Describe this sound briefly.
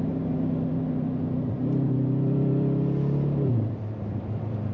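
Jaguar XFR's supercharged 5.0-litre V8 revving up and down repeatedly under throttle.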